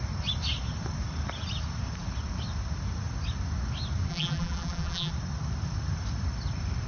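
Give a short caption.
Outdoor ambience with wild birds.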